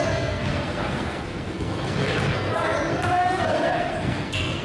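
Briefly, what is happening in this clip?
Basketball game on a hardwood gym floor: the ball bouncing and players' sneakers squeaking in short high chirps, with players' voices and shouts throughout, all echoing in a large hall.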